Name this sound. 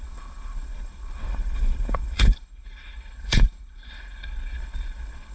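shotgun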